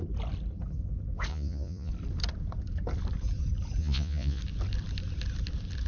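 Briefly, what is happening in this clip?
Small waves lapping and slapping against the side of a drifting fishing boat, as irregular short splashes and knocks over a steady low rumble.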